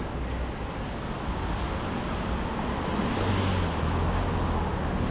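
City traffic noise: a motor vehicle passes close by, a low engine hum that swells to its loudest about three to four seconds in.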